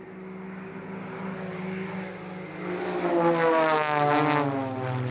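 Formation of Extra 330 and Edge 540 aerobatic monoplanes passing close overhead. Their piston engines and propellers grow louder to a peak about three and a half seconds in, then the engine note drops in pitch as they pull up and away.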